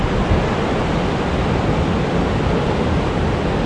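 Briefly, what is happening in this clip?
Ocean surf breaking and washing up the beach below the cliffs: a steady, unbroken rush of water, with wind buffeting the microphone.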